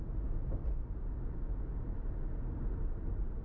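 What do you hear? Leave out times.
Steady low rumble of a car driving, mostly engine and tyre noise.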